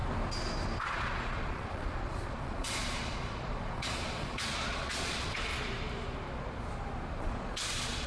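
Spear and broadsword striking each other in a choreographed two-person weapons set: sharp clacks with a short ring. There is one strike, then a quick run of four in the middle, and a pair near the end.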